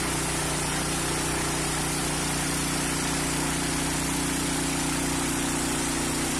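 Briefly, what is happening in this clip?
Hudson Patriot portable band sawmill cutting: its gas engine running steadily under load while the band blade saws through a knotty birch log.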